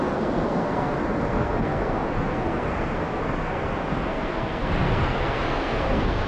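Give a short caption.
Ocean surf breaking and washing up a sandy beach.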